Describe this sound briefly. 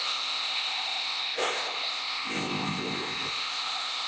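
Small electric motor driving a conveyor belt, running steadily.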